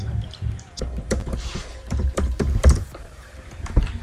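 Keystrokes on a computer keyboard: an irregular run of typing clicks from about one to three seconds in.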